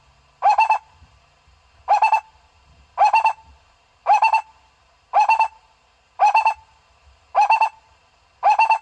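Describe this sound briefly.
Barbet calls.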